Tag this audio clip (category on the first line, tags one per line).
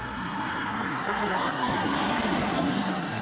Soundscapes > Urban
city
driving